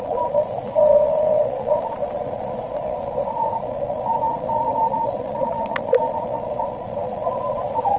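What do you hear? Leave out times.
Ham radio transceiver receiving the 20 m band in CW mode: hiss through a narrow filter, with faint Morse code signals beeping on and off as it is tuned down the band.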